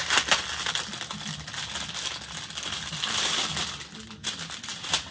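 Clear plastic packaging being handled and pulled open by hand: an irregular run of crinkling and sharp crackles.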